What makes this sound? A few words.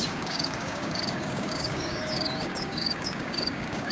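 birds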